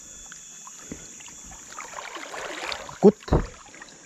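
Shallow river water splashing and sloshing as a hooked hampala is brought to hand, with a short loud thump a little over three seconds in.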